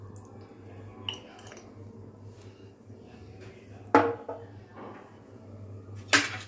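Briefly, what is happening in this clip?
Kitchen clinks and knocks as a glass vinegar bottle and small spoon are handled over a steel bowl on a stone counter.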